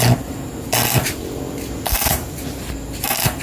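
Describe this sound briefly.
Stick (arc) welder laying short tack welds on the steel plates of a wheelbarrow wheel.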